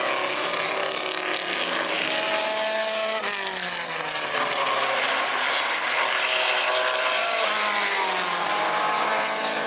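Historic 1950s sports racing cars' engines passing at speed on a circuit. Engine notes climb as the cars accelerate, then drop sharply as one goes by about three seconds in. A second rise and drop comes near the end.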